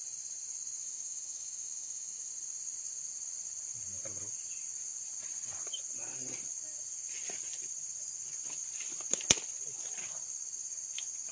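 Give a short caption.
Steady, high-pitched drone of an insect chorus.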